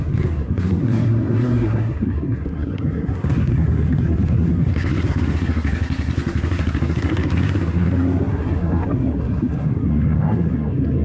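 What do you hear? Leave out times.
Cruiser-style motorcycle engine running under way as the bike is ridden, with a steady low exhaust pulse that rises and eases a little as the throttle changes.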